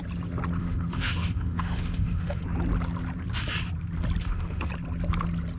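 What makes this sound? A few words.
kayak paddle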